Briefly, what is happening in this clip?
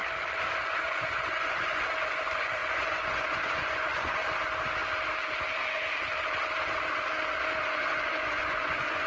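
Steady rolling noise of wheels on asphalt during a fast downhill descent, with a faint whine that slowly sinks in pitch over most of the stretch.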